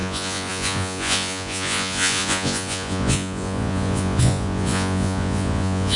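Plastic packaging crinkling and rustling as a leg of lamb is unwrapped, then sharp clicks and knocks of a small knife on a bamboo chopping board as garlic cloves are peeled, over a low steady hum.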